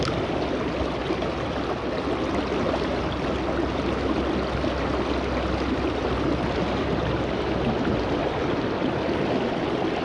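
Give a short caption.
Shallow river rushing over rocks, a steady roar of moving water.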